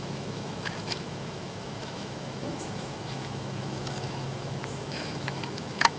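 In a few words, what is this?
zoom motor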